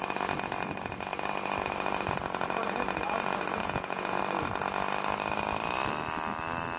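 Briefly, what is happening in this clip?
Radio-controlled model airplane's O.S. Max 120 glow engine running loud and steady at high throttle.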